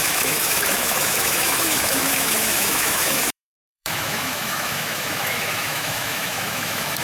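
Steady rush of running water, like a small stream or inflow feeding the pond. It cuts out completely for about half a second midway, then resumes slightly quieter.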